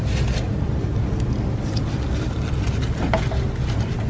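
A rag wiping a plastic coolant hose quick-connector: faint rubbing and handling noises, with a small click about three seconds in, over a steady low hum.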